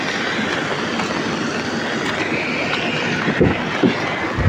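Steady hiss of heavy rain falling on a wet road, with a few dull thumps in the last second and a half.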